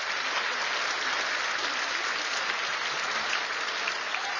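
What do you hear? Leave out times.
Concert audience applauding.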